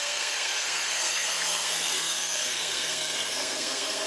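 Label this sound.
angle grinder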